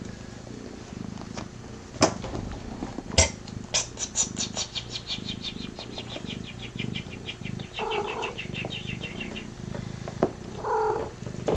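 A cat purring softly while being petted, with two short mews, one about two-thirds of the way through and one near the end. A couple of sharp knocks come early on, and a quick run of light ticks follows for several seconds.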